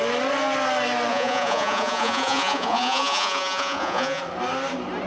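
Stunt motorcycle engine held at high revs, its pitch wavering up and down with the throttle, with brief dips about two and a half seconds in and again near the end.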